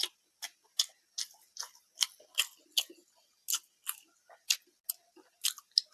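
A man chewing a curry meal with his mouth open, making wet, smacking mouth clicks about two to three a second.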